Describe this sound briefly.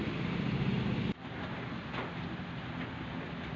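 Motorbikes running through floodwater in heavy rain, their engines and splashing tyres over the hiss of the rain.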